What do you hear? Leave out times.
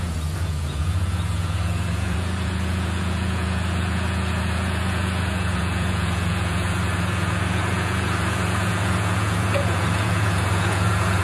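Diesel engines of a hydraulic excavator and a crawler bulldozer working earth, a steady low drone.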